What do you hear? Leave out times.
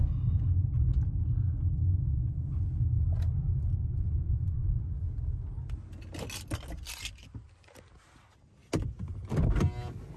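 Steady low rumble of a minivan's road and engine noise heard inside the cabin on a wet road.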